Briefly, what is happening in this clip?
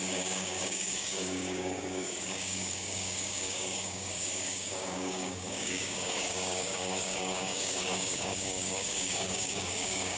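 Greenworks 1700 PSI electric pressure washer running steadily: its motor and pump hum, with a steady high whine, while the spray from the wand hits the mower deck.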